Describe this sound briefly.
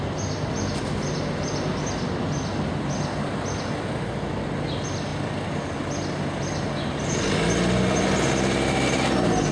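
City street traffic noise with a small bird chirping over and over in short high notes.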